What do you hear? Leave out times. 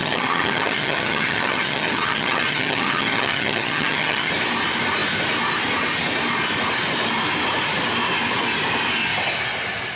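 Passenger express coaches rolling past at speed, a loud steady rush and rattle of wheels on rails.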